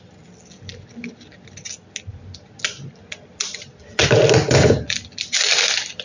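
Scissors snipping open a plastic-foil powder sachet: a string of small sharp clicks and crinkles. From about four seconds in comes louder rustling.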